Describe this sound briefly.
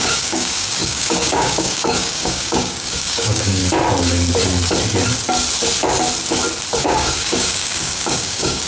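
Chopped shallots, tomato and spices sizzling steadily in hot oil as a spatula stirs and scrapes through them, with a few sharper knocks of the spatula against the pan.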